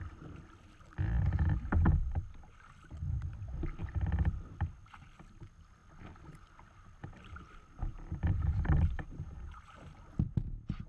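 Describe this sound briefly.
Water splashing and slapping against a sea kayak's hull as it is paddled through choppy water, with wind buffeting the microphone.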